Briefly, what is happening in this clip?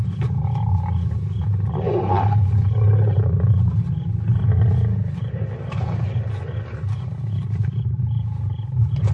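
Lions growling while attacking prey.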